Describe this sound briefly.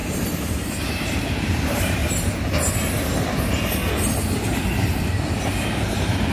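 Union Pacific intermodal train's double-stack container well cars rolling past: a steady rumble and clatter of steel wheels on the rails.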